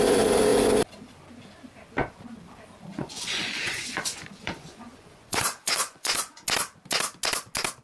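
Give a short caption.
Pneumatic brad nailer driving nails into pine boards.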